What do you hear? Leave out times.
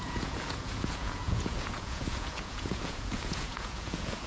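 Footsteps and small clicks of walking on a tarmac path, with a steady low rumble.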